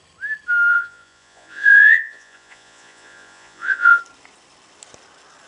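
A person whistling three short high notes about a second and a half apart, each sliding up and then holding; the middle one is loudest.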